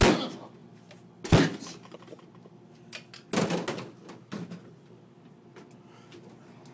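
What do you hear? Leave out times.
A refrigerator being smashed with heavy blows: about six loud crashing strikes at uneven intervals, with smaller knocks and rattling between them.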